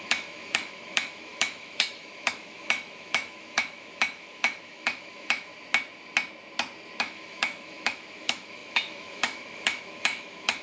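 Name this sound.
forging hammer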